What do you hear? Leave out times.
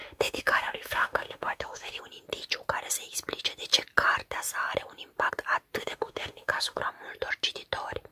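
A woman reading aloud in Romanian in a hoarse whisper, her voice all but lost to laryngitis, with short pauses between phrases.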